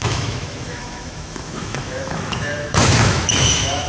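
A volleyball being hit in a passing drill: a sharp smack just after the start, then a louder smack about three seconds in that rings on in the gym hall, followed by a short high squeak.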